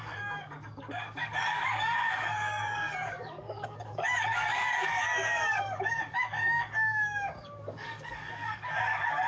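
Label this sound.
rooster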